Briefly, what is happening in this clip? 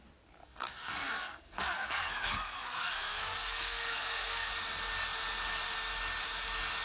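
Cordless drill boring through a stick of resinous fatwood held in a vise. A few short trigger blips.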